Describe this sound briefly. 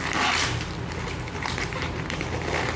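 Gift-wrapping paper being pulled apart and torn open by hand, crinkling in scattered sharp crackles.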